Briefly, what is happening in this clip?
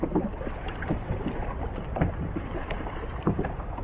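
Small waves slapping against the hull of an inflatable boat, irregular little knocks over wind noise on the microphone.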